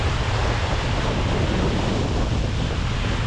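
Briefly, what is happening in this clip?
Steady wind buffeting the microphone, over the wash of sea water around the bow of a sailing ship under way.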